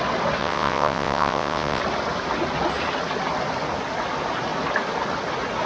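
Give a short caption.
Shallow rocky forest stream rushing and gurgling over stones in a steady watery hiss, growing gradually a little louder.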